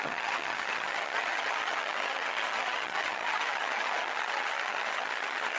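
Large arena crowd applauding, a dense, steady clapping that holds at one level throughout.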